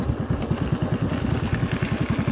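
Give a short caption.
Small motorcycle engine running while riding along.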